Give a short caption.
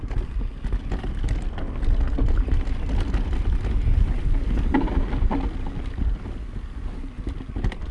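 Pivot Switchblade mountain bike riding fast down a dirt forest trail: a steady heavy rumble of tyres rolling over dirt and leaves, with frequent clicks and rattles from the bike over bumps.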